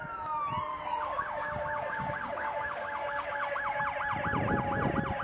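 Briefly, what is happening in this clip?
Sirens of a procession of fire engines and an ambulance, several at once. Wailing tones rise and fall over one another.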